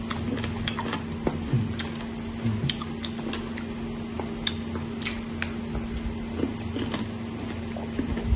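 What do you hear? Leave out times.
Chewing of crunchy raw green mango slices: scattered crisp clicks and crunches at an uneven pace, over a steady low hum.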